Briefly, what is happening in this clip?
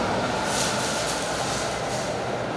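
Steady background rumble and hiss with a faint low hum.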